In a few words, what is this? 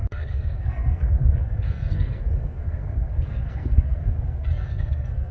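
goose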